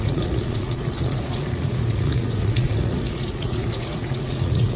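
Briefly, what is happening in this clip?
Fisher & Paykel WL8060P1 washing machine filling with water: a click.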